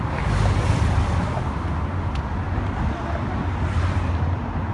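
Race-convoy team cars and a motorcycle driving past at low speed: a steady engine and tyre rumble that swells as the cars go by about a second in, and again as the motorcycle passes near the end.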